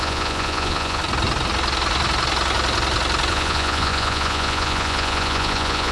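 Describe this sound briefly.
Hino 300 truck's four-cylinder diesel engine idling steadily with a knocking diesel clatter, heard close up with the cab tilted forward and the engine bay open.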